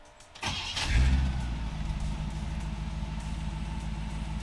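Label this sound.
car engine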